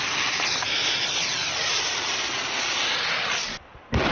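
A jet-flame torch lighter hissing loudly as it lights the fuse of a Motrah firecracker. It cuts off, and near the end the firecracker goes off in one sudden loud bang, followed by echoing.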